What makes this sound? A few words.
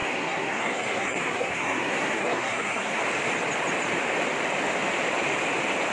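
river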